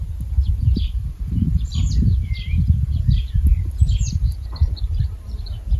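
Small songbirds chirping, with frequent short falling calls one after another, over a low rumble of wind on the microphone.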